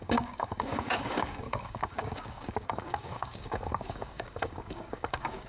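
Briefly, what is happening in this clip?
Boiled potatoes and peel dropping onto aluminium plates as they are peeled by hand.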